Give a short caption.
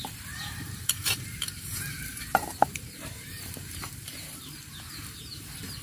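Metal spoon stirring eggs and onions in a frying pan.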